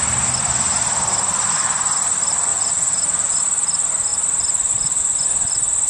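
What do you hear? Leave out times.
An outdoor insect chorus: a steady, high-pitched trill from many insects.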